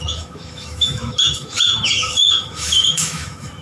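Whiteboard marker squeaking and scratching across a whiteboard as words are written: several short, high squeaks mixed with scratchy pen strokes.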